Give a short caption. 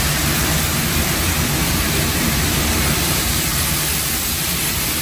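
A steady, loud hiss with a low rumble underneath, from pork and cabbage stir-frying in a wok over a gas burner.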